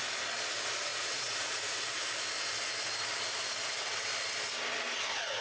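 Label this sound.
miter saw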